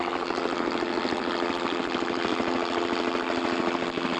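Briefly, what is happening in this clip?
Small helicopter hovering low overhead as it comes in to land: rotor blades beating in a rapid, even chop over a steady engine drone.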